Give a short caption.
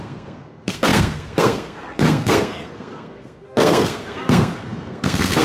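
Fireworks display.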